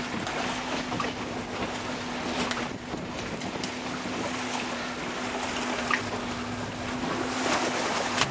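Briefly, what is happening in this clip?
Boat engine humming steadily under wind noise on the microphone.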